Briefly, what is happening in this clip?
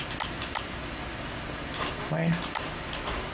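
Computer mouse clicks.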